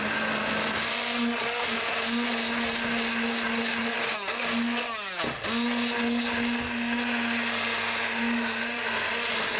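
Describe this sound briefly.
Hand-held immersion blender running in a steel pot, puréeing pumpkin and coconut-milk soup until foamy.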